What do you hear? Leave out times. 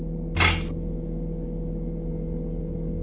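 Steady low hum with light handling noises.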